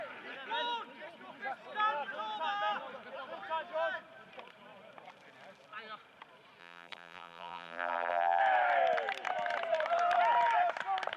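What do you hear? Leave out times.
Shouts and calls from rugby league players and touchline onlookers on an open pitch. There are a few calls early on.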